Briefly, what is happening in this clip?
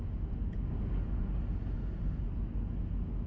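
Steady drone of the boat's 12 hp Hangkai outboard motor running under way, mixed with wind rushing on the microphone.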